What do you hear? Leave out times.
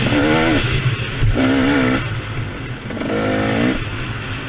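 KTM 300 two-stroke dirt bike engine revving hard, its pitch rising and falling again and again with the throttle. A few clanks and knocks from the bike over rough ground.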